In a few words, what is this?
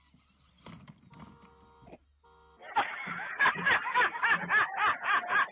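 laughter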